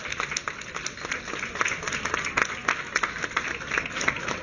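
Crowd applauding: many hands clapping irregularly and densely.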